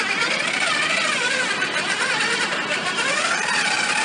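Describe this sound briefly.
Electric drive motor and gears of a scale R/C crawler truck whining, the pitch rising and falling over and over as the throttle changes while it crawls over roots and dirt.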